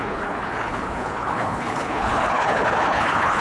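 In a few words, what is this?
vehicle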